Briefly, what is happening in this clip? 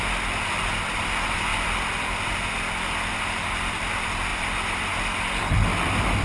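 Steady wind rushing over a helmet-mounted camera's microphone while riding a dirt bike at road speed.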